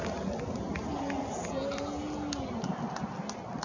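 Steady rushing outdoor noise with faint, distant voices, one drawn-out call about a second in.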